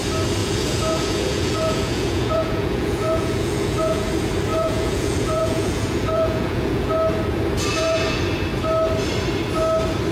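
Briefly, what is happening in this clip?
Haas VF-2 Super Speed CNC vertical mill high-speed roughing 4140 pre-hard alloy steel with a 5-flute carbide end mill.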